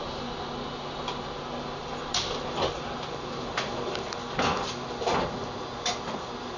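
Cab of a Karlsruhe tram standing at a stop: a steady electrical and ventilation hum. From about two seconds in, a series of sharp knocks and clatters comes at uneven intervals.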